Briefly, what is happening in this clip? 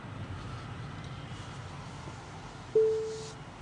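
Cabin noise of a Tesla Model 3 slowing to a stop: a steady low road rumble with a faint electric-motor whine falling in pitch as the car slows.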